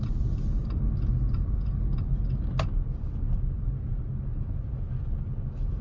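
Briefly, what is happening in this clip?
Steady low rumble of engine and road noise heard inside the cabin of a Jeep Compass with the T270 turbo flex engine, driving at town speed. Faint regular ticking and a few short sharp clicks sit over it.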